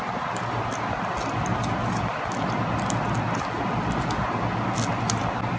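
Hands handling a doll's cloth outfit: soft fabric rustling with scattered small, sharp clicks, over a steady hiss.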